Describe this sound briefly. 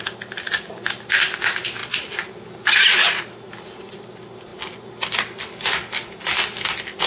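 Kitchen shears snipping through raw lobster tail shells: repeated crisp crunching cuts in irregular clusters, the shell cracking with each snip.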